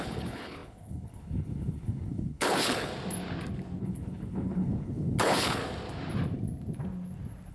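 Three rifle shots from a .223 AR-style rifle, fired slowly about two and three-quarter seconds apart, each sharp crack trailing off in a short echo.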